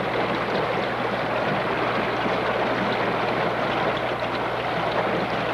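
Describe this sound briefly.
Rushing water of a swift Ozark stream running through rapids.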